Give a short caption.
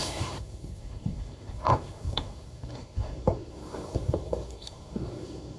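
A short rustle.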